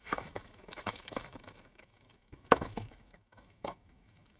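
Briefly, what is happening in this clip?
A trading-card box and its silver foil pack being opened by hand: faint tearing and crinkling of wrapper in a few short bursts.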